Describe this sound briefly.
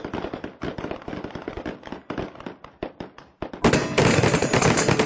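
Several handguns firing at once in rapid, overlapping shots as a line of shooters empties their magazines, a continuous crackle of gunfire.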